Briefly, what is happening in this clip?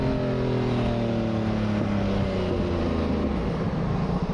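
Yamaha MT-09's three-cylinder engine through a replica Akrapovic exhaust, heard from the rider's seat under way.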